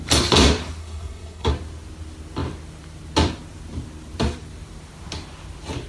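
Cat pawing at a metal floor vent register, which clacks against the hardwood floor in about ten irregular clicks, the loudest about half a second in.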